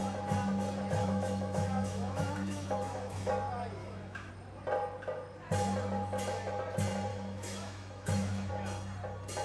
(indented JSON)
{
  "title": "Ln., Tonghua St., Da’an Dist., Taipei City - Temple festivals",
  "date": "2012-02-13 20:28:00",
  "description": "in a small alley, temple festivals, The sound of firecrackers and fireworks\nZoom H4n + Rode NT4",
  "latitude": "25.03",
  "longitude": "121.56",
  "altitude": "16",
  "timezone": "Asia/Taipei"
}